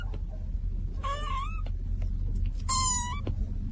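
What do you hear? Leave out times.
A young kitten mewing.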